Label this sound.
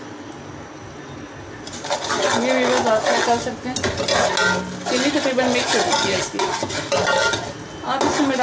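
spoon stirring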